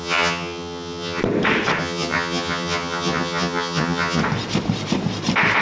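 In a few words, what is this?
knife chopping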